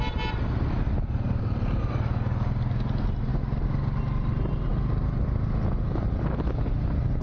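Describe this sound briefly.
Steady road and engine noise while riding a motorbike on a highway.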